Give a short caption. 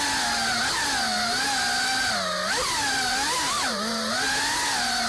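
FPV quadcopter's electric motors whining loudly, heard from the drone's onboard camera. The pitch keeps rising and falling with the throttle.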